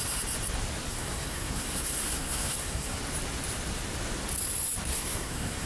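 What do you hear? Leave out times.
Pencil strokes scratching on paper, in three short spells of drawing.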